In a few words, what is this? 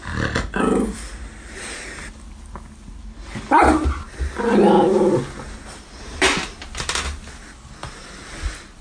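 dog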